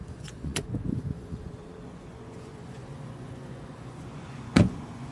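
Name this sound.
car door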